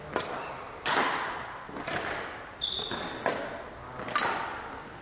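Badminton rackets striking a shuttlecock in a rally, about five sharp hits roughly a second apart, echoing in a large sports hall. A brief high squeak comes about three seconds in.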